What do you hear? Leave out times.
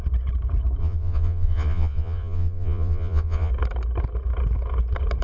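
Wind buffeting an action camera's microphone on a moving mountain bike, a steady low rumble, with scattered clicks and rattles as the bike runs over the rough dirt and rocks of the trail.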